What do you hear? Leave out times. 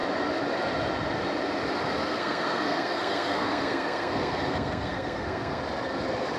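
A Class 67 diesel-electric locomotive (EMD two-stroke V12) approaches and passes at speed.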